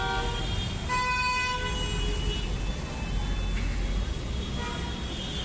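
City traffic with vehicle horns honking several times in turn, over a steady low rumble of engines and road noise.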